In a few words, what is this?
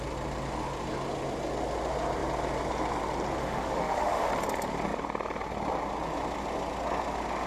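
vehicle engine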